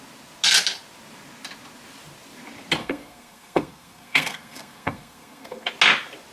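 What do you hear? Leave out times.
Irregular metallic clicks and clinks of brass 6 GT cases and copper bullets being handled while bullets are seated on a MEC single-stage reloading press, the handle stroked to its stop for each round.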